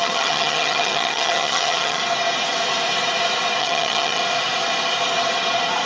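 British Railways Standard Class 5 steam locomotive standing still, with a steady, unbroken hiss of escaping steam.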